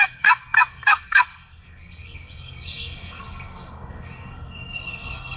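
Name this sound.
turkey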